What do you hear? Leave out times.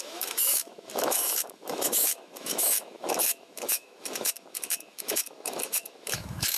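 Yellow cordless drill with a socket spinning lug nuts onto a car wheel in about a dozen short trigger bursts.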